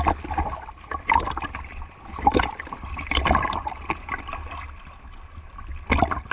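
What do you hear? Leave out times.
Seawater sloshing and gurgling right at a camera microphone held at the surface, which dips underwater and back up, with irregular splashes.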